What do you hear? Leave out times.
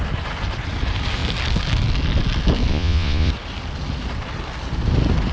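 Wind rumbling on the microphone of a moving bicycle, over the rolling noise of studded tyres on an icy road.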